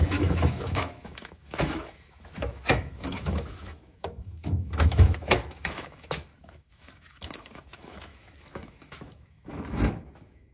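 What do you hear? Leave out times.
Handling noise in a small room: a run of irregular knocks, thuds and door- or drawer-like clunks.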